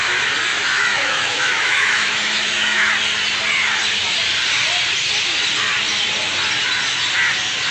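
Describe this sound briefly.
A dense, steady chorus of many birds calling at once from a flock, with crow-like cawing among the calls.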